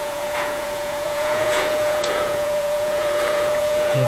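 A steady whine held at one pitch, with a few faint light clicks.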